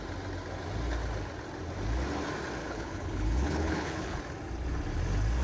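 Jeep Gladiator Mojave crawling over rocky ground, its engine rumbling low and swelling with several bursts of throttle, over the crunch of tyres on rock. A couple of sharp knocks near the end.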